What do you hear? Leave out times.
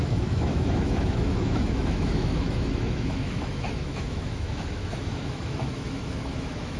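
A train running on the rails: a loud, steady rumble of wheels with a few sharp clacks.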